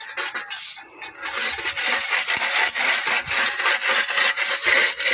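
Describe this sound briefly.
Rapid, loud scraping strokes of a hand tool brushing or scraping along concrete.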